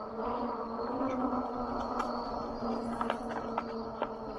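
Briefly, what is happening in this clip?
Lectric XP 2.0 e-bike being ridden.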